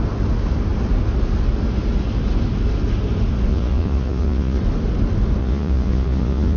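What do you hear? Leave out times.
Steady road noise inside a car driving on a wet motorway in rain, the tyres running on wet asphalt.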